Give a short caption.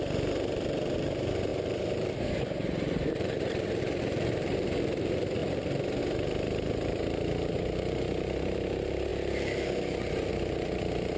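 Racing kart engine heard from onboard, running hard, its note climbing as the kart accelerates and dropping as it slows for corners.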